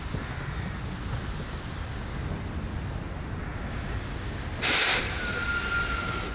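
Small narrow-gauge steam locomotive blowing off steam from its cylinder drain cocks: a sudden loud blast of hiss about four and a half seconds in that dies away over a second or so. Birds chirp faintly throughout.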